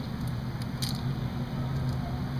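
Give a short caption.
Half-boiled crayfish shells being cracked and peeled by hand: a few faint snaps, over a steady low hum.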